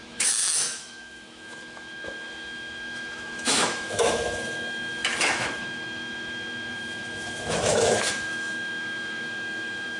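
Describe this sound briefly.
MIG welder laying short tack welds along the edge of a 1974 MGB's steel door skin.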